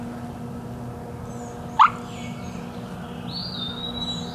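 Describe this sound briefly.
Turkey yelping.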